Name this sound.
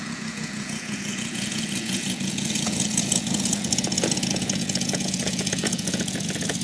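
model aircraft engine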